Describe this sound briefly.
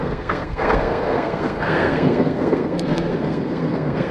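Fat bike being ridden along a trail: steady rolling noise from the wide tyres, with the rattle and hum of the bike's drivetrain.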